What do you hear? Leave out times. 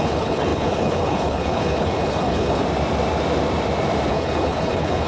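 Steady rushing cabin noise of a Cessna Caravan in flight: its turboprop engine and the airflow.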